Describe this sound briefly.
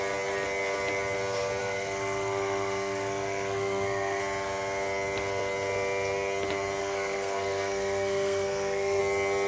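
Corded electric hair clipper buzzing steadily while cutting hair.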